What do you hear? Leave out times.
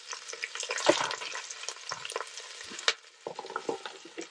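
Chopped onions and celery sizzling and crackling as they land in the hot oil of a stainless Instant Pot insert just used for searing, with a few louder knocks as pieces tumble in from a plastic container.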